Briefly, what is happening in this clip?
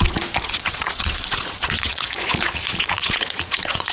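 A dog eating soft food from a bowl close to a microphone: continuous wet licking and chewing, with many small clicks and smacks.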